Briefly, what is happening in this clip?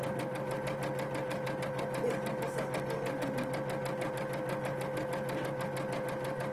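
Computerized embroidery machine stitching steadily: the needle runs up and down at a fast, even rate over a steady motor tone.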